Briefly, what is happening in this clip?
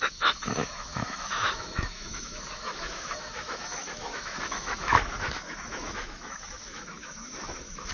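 Several dogs panting close by as they crowd around and are petted, with scattered short knocks and rustles.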